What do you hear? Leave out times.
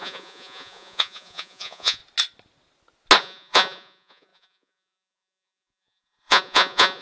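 Pistol shots fired right at the microphone, in quick pairs and triplets with short pauses.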